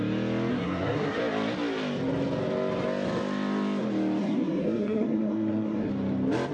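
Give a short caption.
Short course race truck's engine revving up and down again and again as the truck is driven hard, its pitch climbing and dropping with each throttle change.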